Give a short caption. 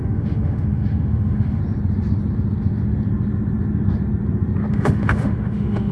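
A steady low mechanical hum at an even level.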